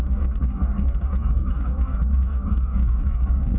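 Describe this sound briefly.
Bicycle riding on asphalt: a steady, heavy low rumble of wind buffeting the bike-mounted camera's microphone mixed with tyre noise on the pavement.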